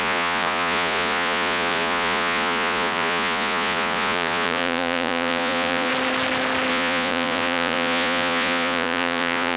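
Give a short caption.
Electric motor and propeller of a ParkZone T-28 Trojan model airplane in flight, a steady buzzing hum over heavy air rush on the microphone.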